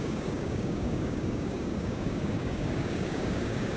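Ocean surf breaking and washing up a sandy beach: a steady, even rush of waves and foam.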